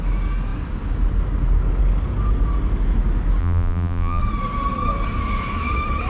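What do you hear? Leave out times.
Town street ambience: a steady low rumble of traffic.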